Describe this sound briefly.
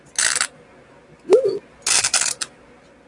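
Electric sparks snapping and crackling as the solder tip of a homemade capacitor welder, charged from a 30-volt supply, touches a grounded steel sheet.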